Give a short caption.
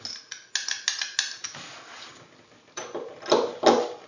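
Tub drain parts and tools being handled in a bathtub.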